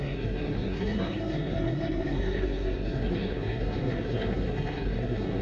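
Engine of a moving road vehicle running steadily at cruising speed, a constant drone with road noise, heard from on board.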